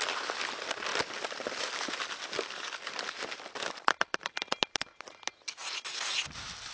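Dry high-strength concrete mix pouring from a paper bag into a cardboard form tube, with the bag rustling and crinkling. About three and a half seconds in there is a quick run of sharp taps, and after that a trowel scrapes and pats the surface of the dry mix.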